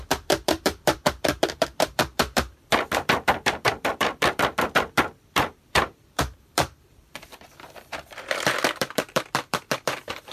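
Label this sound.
toy packaging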